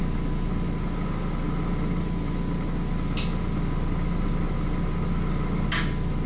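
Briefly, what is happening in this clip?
A steady low mechanical hum.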